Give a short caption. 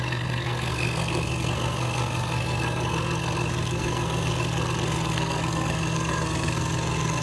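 Hegner Multicut 2S scroll saw running steadily, its blade stroking up and down as it cuts through a wooden blank, with a constant machine hum.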